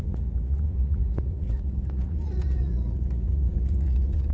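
Steady low rumble inside the cabin of an Airbus A320 airliner, the noise of the engines and the airframe. A short high-pitched voice-like cry rises over it about midway, and there are a few faint clicks.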